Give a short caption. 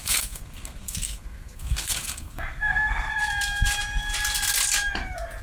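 Roosters crowing several times. Each crow is a long held call, and some are fainter than others.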